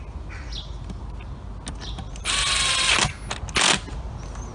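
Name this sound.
cordless driver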